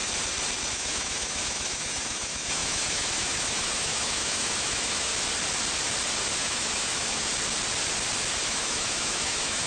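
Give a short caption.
Loud, steady static hiss spread evenly over all pitches, strongest in the highs.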